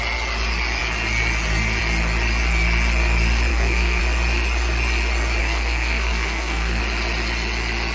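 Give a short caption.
Handheld electric polisher with a foam pad running steadily as it buffs the painted fiberglass wing surface up to a high shine.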